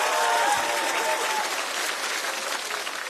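Studio audience applauding, with crowd voices mixed in; the applause fades away over a few seconds, and a man starts speaking into a microphone just before the end.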